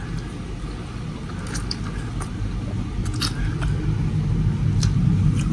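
Close-up eating sounds: chewing and sucking in forkfuls of pancit canton noodles, with scattered small wet mouth clicks. A low rumble rises in the background in the second half.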